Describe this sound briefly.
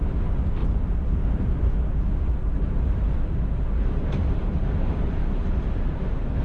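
Cab noise of a Mercedes-Benz Tourismo coach at autobahn cruising speed, heard from the driver's seat: a steady low rumble of engine, drivetrain and tyres on the road.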